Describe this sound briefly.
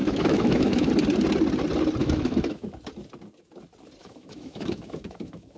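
Domestic pigeons cooing in several loud bouts, with quick pecking and pattering at loose corn kernels and at a hand holding corn between the bouts.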